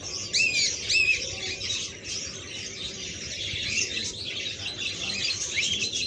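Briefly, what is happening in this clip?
Sliced onions sizzling and crackling in hot frying oil in a pan, with birds chirping repeatedly over the sizzle.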